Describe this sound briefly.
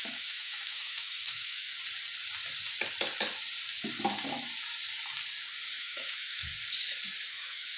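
Diced bottle gourd frying with a steady sizzle in a steel kadhai, with scattered scrapes and clinks of a metal spatula stirring against the pan.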